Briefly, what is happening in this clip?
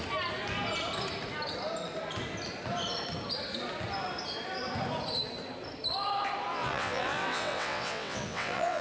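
Basketball bouncing on a hardwood gym floor, with echoing voices from the crowd and players.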